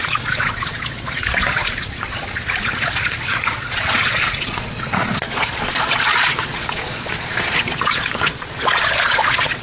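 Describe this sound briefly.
Shallow muddy water sloshing and splashing in irregular bursts as a plastic basket is scooped through it and hands work the mud.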